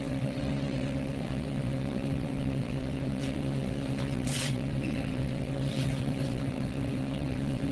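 Steady low electrical hum in a small shop room, with a faint click about four seconds in.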